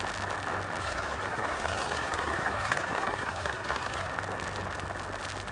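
Audience applauding in an old, muffled archival recording, with a steady low mains hum underneath; the applause starts right after a sentence ends and dies away about six seconds later.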